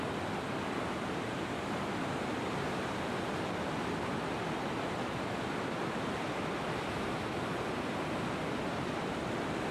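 Ocean surf breaking on a rocky shore below, heard as a steady, even wash of noise.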